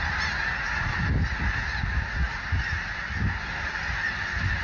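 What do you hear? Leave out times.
A very large flock of snow geese calling all together: a steady massed chorus of honks with no break. Low rumbling bursts come and go underneath it.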